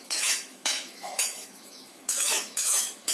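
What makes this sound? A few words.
spoon and pan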